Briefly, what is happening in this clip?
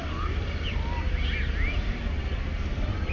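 Many small birds chirping and calling over a steady low rumble of outdoor ambience.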